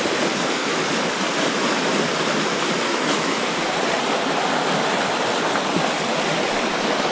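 Steady rushing of a flowing creek running over rapids. It cuts off abruptly near the end, giving way to a few light knocks and scuffs.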